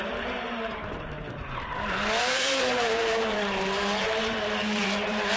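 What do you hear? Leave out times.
Ford Fiesta rally car drifting, its engine revved hard with the pitch wavering up and down under the throttle, over loud squealing, skidding tires.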